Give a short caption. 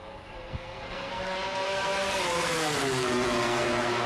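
A racing motorcycle passing at speed.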